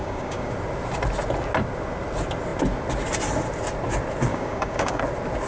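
Sharp clicks of a plastic trim cover behind the rear-view mirror being pried at by hand, the two loudest about one and a half and two and a half seconds in, with smaller ticks near the end, over a steady low background hum.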